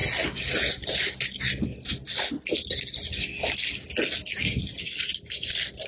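Heat-resistant sublimation tape being peeled off a freshly pressed ceramic mug: a run of irregular crackling rips.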